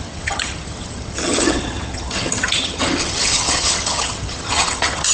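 Close-up eating sounds: chewing with wet mouth clicks and smacks, and a sharp click near the end.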